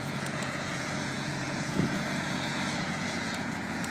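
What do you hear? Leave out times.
Vehicle or heavy-equipment engine running steadily: a low, even hum under a constant rushing noise.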